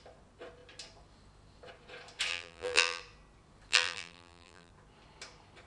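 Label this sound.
hand tools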